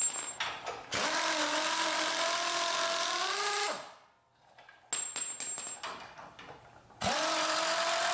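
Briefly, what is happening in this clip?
Pneumatic impact wrench run in bursts on the Jeep's hitch bolts: short stuttering blips.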